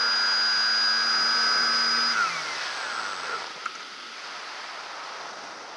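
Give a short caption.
Radio-controlled model plane's motor and propeller running steadily with a high-pitched whine.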